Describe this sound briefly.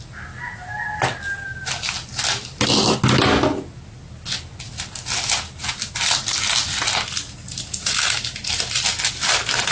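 Small plastic bags of beads crinkling and rustling as they are handled and set into a plastic organizer box, with clicks and taps of plastic on plastic.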